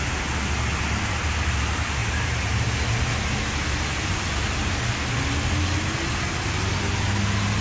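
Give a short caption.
Ryko Pulse touch-free car wash gantry spraying presoak and foam over a car.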